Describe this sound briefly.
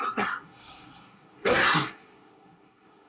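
A man off camera clearing his throat with a few quick coughs.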